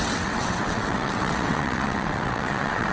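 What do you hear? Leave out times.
Steady city street traffic noise from passing cars, with a few short clicks later on.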